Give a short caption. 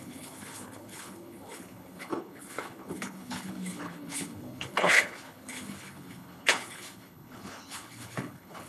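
A metal straightedge being dragged and scraped across loose sand-and-cement floor bedding mix, with scattered sharp knocks and clinks as the bar is set down and shifted.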